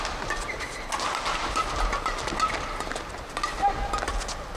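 A badminton rally: rackets strike the shuttlecock with sharp cracks about a second apart, and shoes squeak briefly on the court floor between the hits.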